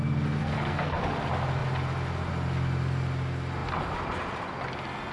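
John Deere excavator's diesel engine running steadily with a low hum, with a couple of short knocks of debris being moved.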